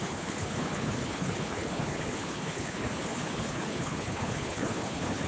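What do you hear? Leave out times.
River rapids rushing over rock ledges, a loud, steady rush of water that does not change.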